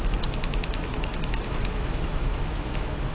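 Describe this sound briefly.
Scattered light clicks and ticks over a steady low hum, while a MacBook Pro powers on after a RAM swap. No loud repeating beeps sound, the sign that the memory fault is gone.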